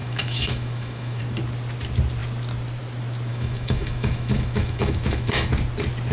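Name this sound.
screwdriver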